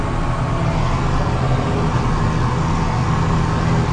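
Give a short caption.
John Deere 6930 tractor's six-cylinder diesel engine running steadily under load while pulling a cultivator.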